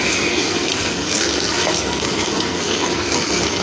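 Water poured from a stainless steel jug onto chopped vegetables in a steel pan, trickling and splashing steadily.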